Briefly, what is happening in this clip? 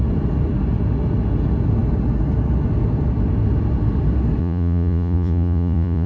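Steady low cabin rumble of a Boeing 737 MAX 8 on approach, its CFM LEAP-1B engines and the rush of air over the wing with the flaps extended, heard from a window seat over the wing. The sound stays at one level throughout.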